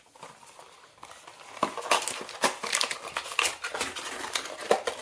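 Small plastic toy packaging crinkling as it is handled, quiet at first, then a quick run of sharp crinkles and crackles from about two seconds in.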